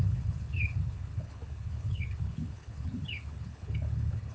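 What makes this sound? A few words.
bird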